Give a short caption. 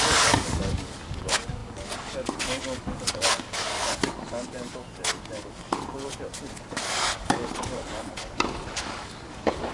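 Tennis play: sharp pops of a tennis ball struck by rackets and bouncing on the court, with footsteps and voices around the court.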